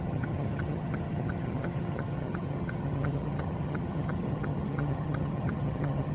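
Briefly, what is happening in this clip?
Steady engine drone and road noise inside a truck cab at highway speed.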